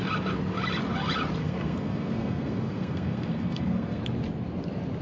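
Steady engine drone from passing motor traffic, a low even hum under wind and water noise. A few brief scratchy bursts come in the first second and a half, and faint clicks come near the middle.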